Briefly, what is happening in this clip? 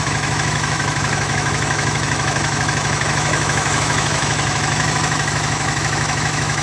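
A vehicle's engine idling steadily, heard close up.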